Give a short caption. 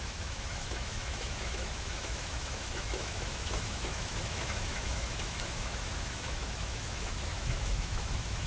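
Steady rain falling on hard surfaces during a spring thunderstorm, an even hiss without a break.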